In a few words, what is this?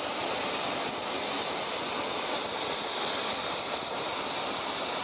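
noise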